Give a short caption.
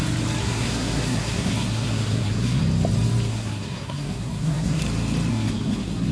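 Pickup truck engine pulling under load on a trail, its pitch rising and falling as the throttle is worked, with short easings off a few times.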